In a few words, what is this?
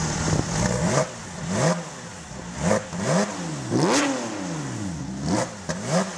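car exhaust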